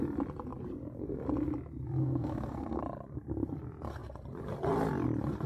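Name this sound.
lion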